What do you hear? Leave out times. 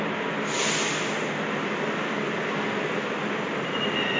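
Subway train rumbling through the station.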